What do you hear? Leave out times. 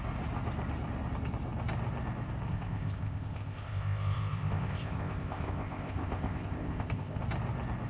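A vehicle engine runs steadily under load during a single-line winch pull on a 13,000 lb winch.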